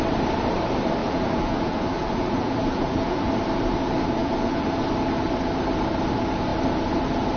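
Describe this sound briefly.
Steady road and engine noise of a car cruising on an expressway, heard from inside the cabin: an even rumble with a constant drone.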